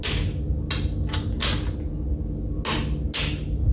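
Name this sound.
torque wrench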